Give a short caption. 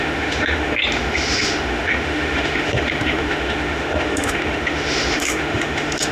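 A person chewing a mouthful of food close to the microphone, with small wet mouth clicks and squishes coming at irregular intervals.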